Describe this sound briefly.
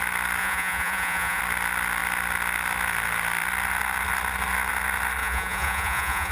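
Desert Aircraft DA-150 twin-cylinder two-stroke gas engine and propeller of a large RC aerobatic plane running in flight, heard from on board the airframe.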